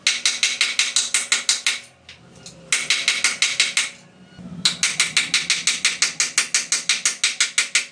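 A ratchet wrench with a hex bit clicks in three quick runs of about ten clicks a second as it works at a bicycle's handlebar stem bolt. The bolt is rusted tight and its hex socket is damaged.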